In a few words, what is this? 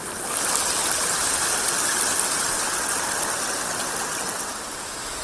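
ocean water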